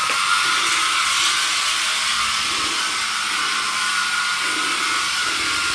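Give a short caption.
Jouef HO model locomotive's small electric motor whining steadily as the freight train runs round the track.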